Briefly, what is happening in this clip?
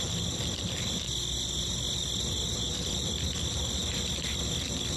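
Steady high-pitched chirring of insects, with a few faint light taps and clicks scattered through it.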